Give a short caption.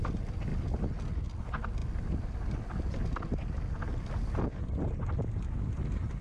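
Wind buffeting the microphone as a mountain bike rolls downhill.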